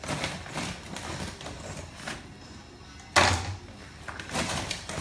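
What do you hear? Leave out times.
Ice cubes lifted with metal tongs and dropped into a clear plastic cup.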